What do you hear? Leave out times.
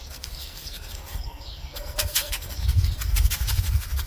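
A wide paintbrush scrubbing and dabbing lime whitewash into rough, textured stone, the bristles scratching over the surface in short, irregular strokes.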